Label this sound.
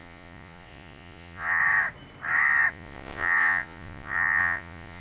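crow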